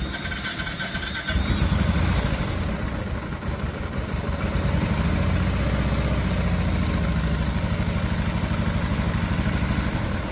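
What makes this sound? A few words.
motorcycle engine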